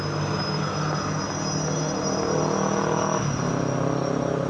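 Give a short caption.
Stationary SRT diesel railcar's engine idling with a steady hum.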